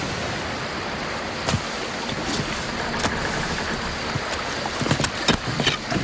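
Wind and sea surf: a steady, loud rushing noise, with sharp clicks and knocks that start about one and a half seconds in and come more often in the second half.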